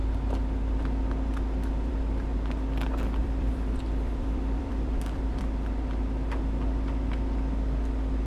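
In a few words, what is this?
machine hum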